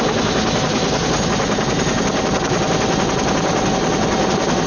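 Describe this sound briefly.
Bell 212 helicopter heard from inside the cabin: a steady, rapid chop from the main rotor over a high turbine whine.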